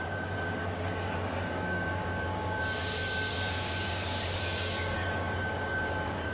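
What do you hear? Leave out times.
Karachi Circular Railway passenger train at the platform.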